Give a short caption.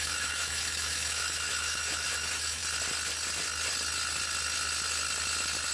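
Hydraulic drill on a skid-steer-mounted mast drilling a 41 mm hole into reinforced concrete, over the skid steer's engine running steadily. A high whine comes and goes several times.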